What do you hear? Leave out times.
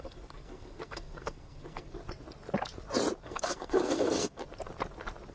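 Close-miked eating sounds: chewing and biting food.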